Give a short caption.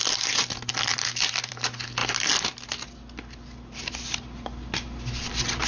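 Foil wrapper of a Pokémon TCG booster pack being torn open and crinkled.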